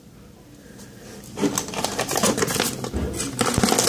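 Plastic packet of baking soda crinkling and rustling as it is picked up and handled, after about a second and a half of near silence; a light knock near the end.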